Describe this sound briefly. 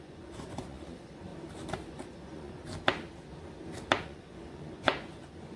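A kitchen knife slicing hot peppers on a plastic cutting board.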